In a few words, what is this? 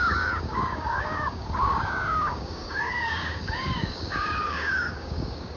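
crow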